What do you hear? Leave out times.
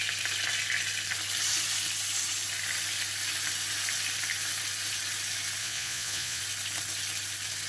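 Bacon-wrapped beef fillet steaks sizzling steadily in a very hot frying pan as they are seared hard on all sides.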